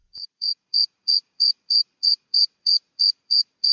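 Cricket chirping, used as the comic 'crickets' cue for an awkward silence: short high chirps repeating evenly about three times a second.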